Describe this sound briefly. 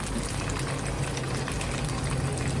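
Hot cooking oil sizzling as spoonfuls of tofu and dried-shrimp batter are dropped in to fry.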